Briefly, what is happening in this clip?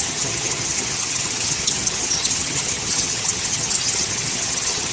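Steady rain falling, a continuous even hiss with many sharp ticks of close drops throughout.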